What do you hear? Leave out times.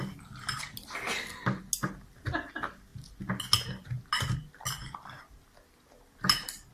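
A metal fork and spoon clinking and scraping irregularly against a ceramic bowl of food, mixed with a Basset hound chewing and smacking as it eats from the spoon.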